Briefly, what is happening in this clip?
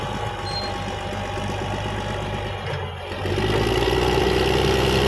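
Caterpillar D6R XL bulldozer's diesel engine running under load.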